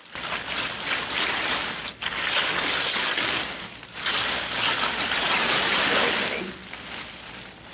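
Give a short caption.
Sheets of wrapping paper rustling and crinkling as they are unfolded and handled, coming in several long bursts with a couple of sharp clicks between them.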